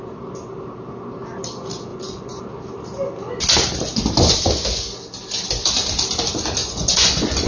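Small dog's claws clicking and scuffing on a laminate floor: a few faint ticks at first, then from about three and a half seconds in loud, rapid clicking as it scampers around.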